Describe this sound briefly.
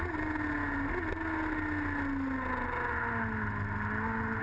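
Racing sidecar's engine heard on board at race pace. Its pitch climbs and falls as it speeds up and slows for corners, with several quick dips as it shifts gear, over a steady rushing noise.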